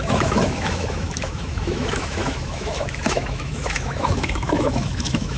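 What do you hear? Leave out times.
Water sloshing, splashing and dripping around a hippopotamus moving in its pool.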